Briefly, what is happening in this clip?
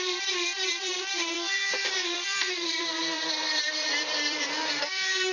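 Handheld rotary tool with a small bit running at high speed, cutting away the plastic of an angle grinder's switch housing. Its whine wavers in pitch as the bit bites into the plastic and eases off.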